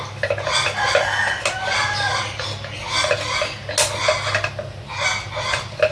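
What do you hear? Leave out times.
Chopsticks clicking and scraping against a glass jar and a plate in many short, sharp ticks throughout. Domestic fowl cluck and call now and then in the background, over a steady low hum.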